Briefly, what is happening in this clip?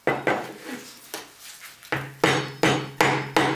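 Metal meat-tenderizing mallet striking a banana frozen rock-hard in dry ice on a plastic cutting board: about a dozen sharp blows in quick runs of two to four, each with a short low ring after it, until the banana breaks.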